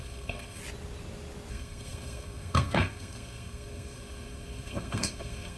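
Scissors snipping the membrane off a beaver oil sack: two sharp snips close together about two and a half seconds in, then a few softer clicks near the end, over quiet room tone with a faint steady hum.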